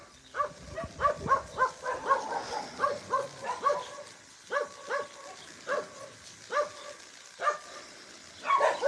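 A dog barking steadily at a distance, short repeated barks about two a second, with a brief pause a little before the end.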